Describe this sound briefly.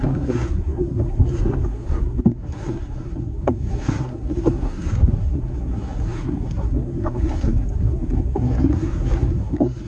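Wind noise on the microphone over water slapping and splashing against the hull of a pedal-driven fishing kayak moving through light chop, with irregular small knocks and splashes.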